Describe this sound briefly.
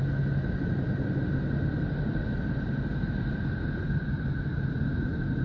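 Sonified "sound of Neptune": the planet's electromagnetic emissions converted into audio. It is a steady low rumbling drone with two faint, high, steady tones above it.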